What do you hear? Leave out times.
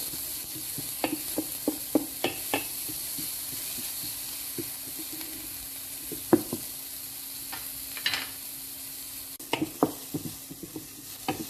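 Chopped shallots, garlic and ginger sizzling steadily in hot oil in a non-stick pot, being sautéed until they soften. A wooden spatula scrapes and taps against the pot again and again as they are stirred.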